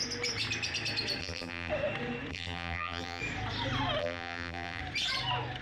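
Lovebirds chirping: a quick run of short, high chirps, then several sweeping calls and a sharp squawk-like note, over a steady low hum.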